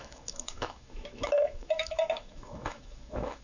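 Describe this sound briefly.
Close-miked chewing of a soft baked financier cake: wet, sticky mouth sounds with frequent small bites and clicks.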